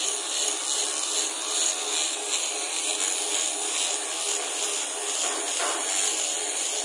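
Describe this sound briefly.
A Flawless facial hair remover, a small battery-powered trimmer, running as it is moved over facial skin: a steady high-pitched whir with rubbing.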